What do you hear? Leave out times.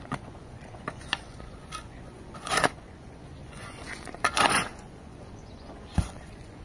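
A series of short scraping, crunching and tearing noises at irregular intervals.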